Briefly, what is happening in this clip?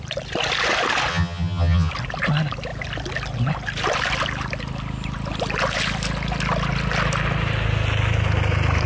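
Muddy water splashing and sloshing in irregular bursts as hands scoop and grope through a shallow, mud-bottomed pool.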